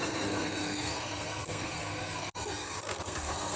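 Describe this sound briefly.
Electric mixer whisking the zefir mass with a steady motor whirr at reduced speed while hot sugar syrup is poured in.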